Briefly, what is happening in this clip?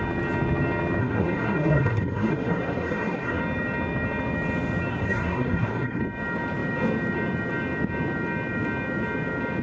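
Freight train rolling through a grade crossing, with the crossing bells ringing steadily over the rumble and clatter of the cars.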